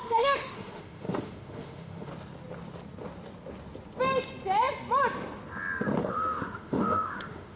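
Drawn-out, high-pitched shouted drill commands from a parade commander: one long held call at the start and a short one just after, then a string of shorter rising and falling calls from about four seconds in.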